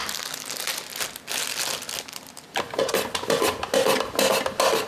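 Plastic food packaging crinkling and tearing as a knife cuts it open. About two and a half seconds in, a cucumber is pushed across a mandoline slicer in quick, even strokes, about three a second.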